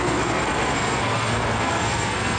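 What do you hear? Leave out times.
Steady low hum and hiss of background noise.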